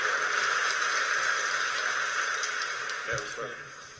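Large audience applauding, a dense even clatter of many hands that fades away over the last second or so.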